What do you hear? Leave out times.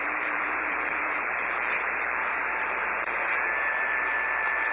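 CB radio receiver on channel 38 lower sideband: steady static hiss limited to the voice band, with a few faint steady whistles.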